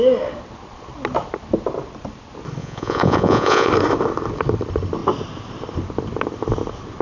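Scattered clicks and knocks of fishing gear being handled in a small boat, with a louder noisy rush lasting about a second and a half, starting some two and a half seconds in.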